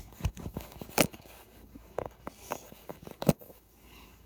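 Handling noise of a phone camera being set in place: a scatter of short knocks, taps and rustles, with two sharper knocks about a second in and about three and a half seconds in.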